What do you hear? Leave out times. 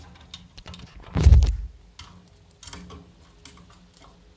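Irregular clicks and light rattles of a white wire birdcage being handled at its door and feeders, with a cockatiel moving inside.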